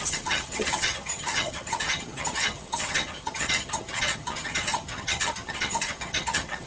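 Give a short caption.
Warmink Wuba Dutch wall clock ticking steadily and faintly, its escapement making an even run of clicks as the pendulum swings.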